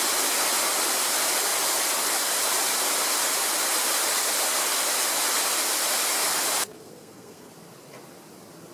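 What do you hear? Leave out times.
Fountain water splashing and pouring over the stone rim of a basin, a steady rushing hiss.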